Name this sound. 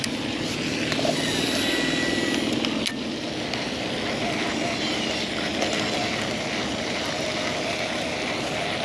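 distant engine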